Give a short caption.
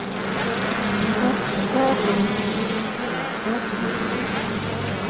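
Intro soundtrack for a title sequence.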